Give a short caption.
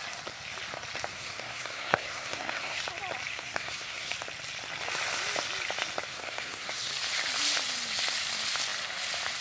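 Pangas fish pieces frying in hot oil in a large iron kadai.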